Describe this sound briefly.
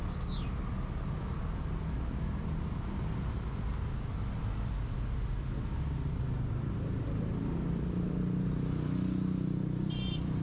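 Motorcycle engine running and road and traffic noise while riding slowly through congested traffic.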